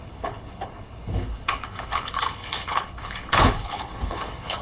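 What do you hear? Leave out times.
Irregular clicks, knocks and rustling as stiff window coverings, including a foil-faced insulation panel, are pulled down from a window and handled.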